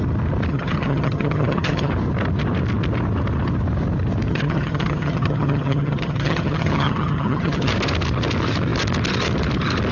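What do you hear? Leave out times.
Wind buffeting the microphone over the steady running of a scooter at road speed.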